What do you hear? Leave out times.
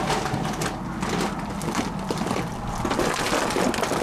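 Rustling, rubbing noise right on the microphone as a horse noses at the camera.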